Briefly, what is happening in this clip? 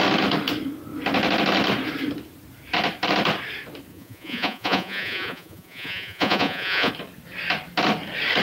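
A person breathing hard in short, rhythmic breaths, often in pairs, while doing pull-ups on a doorway pull-up bar.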